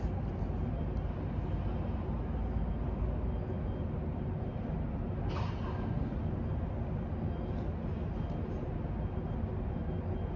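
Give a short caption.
Steady city traffic rumble.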